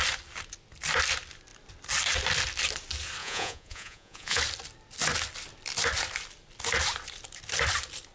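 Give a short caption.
Cabbage being chopped with a kitchen knife on a wooden cutting board.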